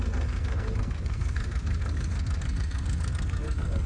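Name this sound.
rumble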